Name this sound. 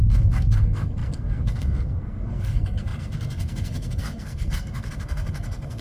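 paintbrush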